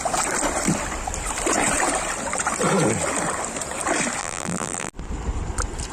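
Feet wading through shallow water over sand, irregular sloshing and splashing with each step. It cuts off abruptly about four and a half seconds in, leaving quieter, steadier water noise.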